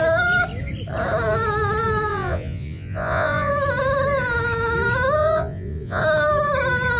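Young puppy whining in a run of about four long, drawn-out cries, each a second or two long, their pitch dipping and rising again.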